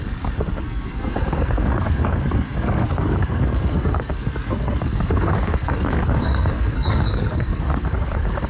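Wind buffeting the microphone during a scooter ride, over the low rumble of the scooter and the road, in a steady gusty rush.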